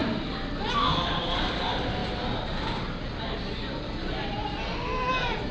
Home Plus, Gimhae-si - Crying children
At the mall, Crying children